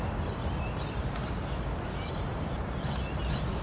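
Outdoor background: a steady low rumble of wind or distant traffic, with faint, scattered bird chirps.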